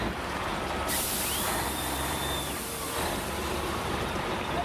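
Pulling semi truck's diesel engine idling with a steady low rumble. About a second in, a loud air hiss bursts out for about two seconds, typical of the air brakes being released, with a brief whistle that rises, holds and falls over it.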